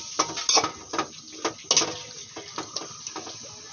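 Spoon scraping and clinking against a metal pan while stirring chicken pieces frying in oil. There are several sharp scrapes in the first two seconds, then fewer, softer ticks over a low sizzle.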